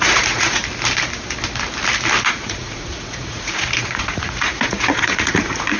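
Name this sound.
kitten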